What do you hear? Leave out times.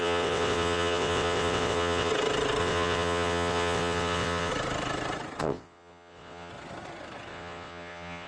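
The 2.2-litre CRDi four-cylinder diesel engine of a 2009 Hyundai Santa Fe idling steadily, heard close up under the open hood.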